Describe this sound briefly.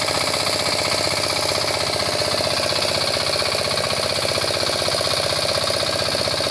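Two-wheel hand tractor's engine running steadily under load as it pulls a harrow through a flooded rice paddy.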